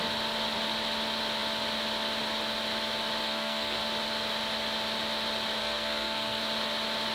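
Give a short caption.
A steady machine hum with hiss, several tones held unchanging throughout.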